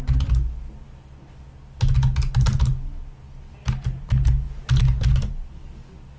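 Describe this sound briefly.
Typing on a computer keyboard: about five short runs of keystrokes, separated by brief pauses.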